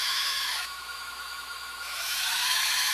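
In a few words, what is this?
belt grinder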